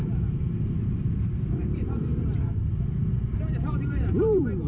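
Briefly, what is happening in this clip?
Busy outdoor market ambience: a steady low rumble underlies scattered voices of nearby vendors and shoppers. The voices come and go a few times.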